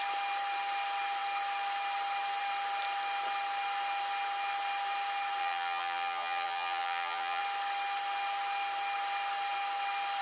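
Small electric motor running steadily, with a constant high whine.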